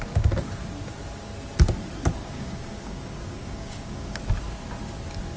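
A handful of scattered clicks and taps from handling the computer at the end of a screen recording, the sharpest about one and a half seconds in, over a steady low hum.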